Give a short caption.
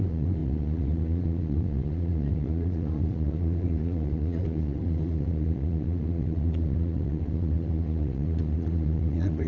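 Steady low drone of an airliner cabin in flight: engine and airflow noise heard from inside the aircraft, unchanging throughout.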